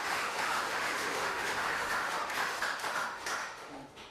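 Audience applauding, steady and loud, then dying away over the last second.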